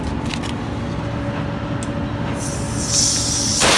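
Air brake tank drain valve on a tractor-trailer opened by hand, letting compressed air blow out with a hiss that starts about two and a half seconds in and turns into a loud blast near the end. Under it the truck's engine idles steadily.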